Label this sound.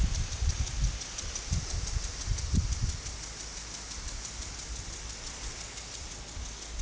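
sprinkler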